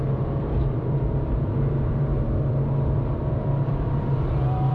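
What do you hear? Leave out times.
Motorboat engine running under way at cruising speed, a loud steady drone with a strong low hum.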